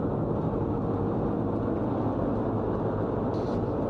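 Steady road noise inside a car's cabin at motorway speed: tyre and wind noise over a low engine hum, windows closed.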